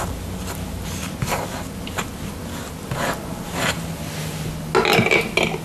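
A small metal spreading knife smearing strawberry jam over a soft chocolate cake disc: soft, sticky scraping strokes, with a louder cluster of scrapes and clicks near the end.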